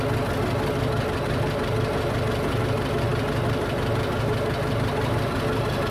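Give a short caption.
Tractor engine running steadily, heard from inside the cab.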